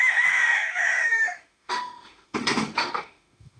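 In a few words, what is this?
rooster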